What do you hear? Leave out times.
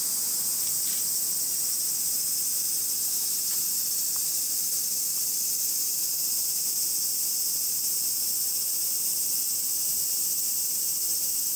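A steady, high-pitched drone of a summer insect chorus.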